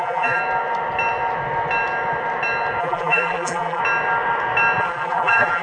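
Locomotive bell from the onboard sound system of an MTH O-scale GP9 model ringing steadily, one strike about every three-quarters of a second, over a low rumble.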